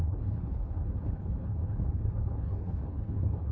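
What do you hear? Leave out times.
Steady low rumble of road noise heard from inside a moving car.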